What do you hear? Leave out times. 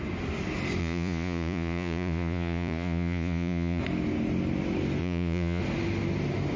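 Busy road traffic with cars and motorcycles passing close by, their engines running under a continuous rumble of traffic noise.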